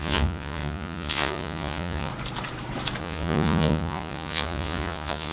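Fishing boat's engine running steadily, with a louder low rumble between about three and three and a half seconds in and scattered short knocks and clicks.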